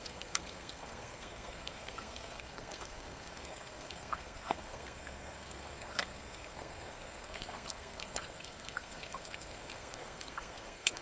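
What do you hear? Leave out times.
Fish thrashing and flapping in very shallow muddy water, making scattered small splashes and wet flicks.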